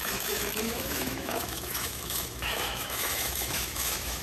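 Plastic wrapping crinkling and rustling in irregular soft crackles as it is pulled off a toy RC car.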